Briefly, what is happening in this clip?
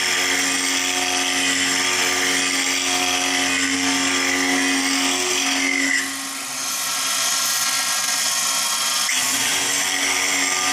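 CNC milling machine's spindle and end mill cutting a circular pocket in a metal plate by circular interpolation: a steady spindle whine over a harsh cutting sound.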